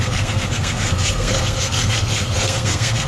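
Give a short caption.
Shrimp sizzling and crackling in hot oil in a wide frying pan as they sear.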